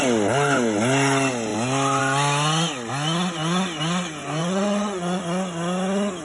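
Large-scale RC short-course truck's small engine revving up and down over and over as the truck accelerates and slides on loose dirt, with the swings in pitch coming quicker in the second half.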